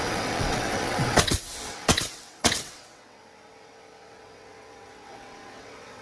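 A few sharp knocks, about one and a half to two and a half seconds in, as nails are driven into a wooden shelf cleat on a closet wall. Under them is a steady hum that dies away about three seconds in.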